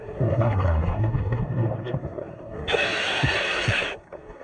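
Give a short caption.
Scuba diver breathing through a regulator underwater.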